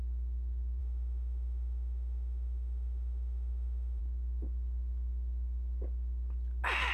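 Steady low electrical hum on the microphone while a man drinks beer from a cup held right by the mic, with a few faint soft clicks as he swallows. About six and a half seconds in there is a short, loud breathy exhale into the microphone after the sip.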